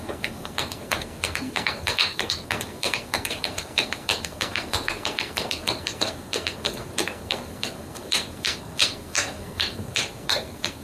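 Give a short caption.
Percussive hand-chopping massage on a bare forearm, with the hands pressed together in prayer position, giving rapid sharp clicking taps.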